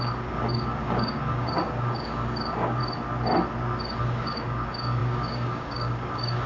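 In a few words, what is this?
cricket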